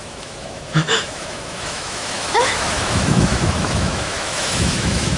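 Wind blowing and gusting, growing louder about one and a half seconds in with a low rumble underneath. A few brief high tones and a quick rising whistle come before the swell.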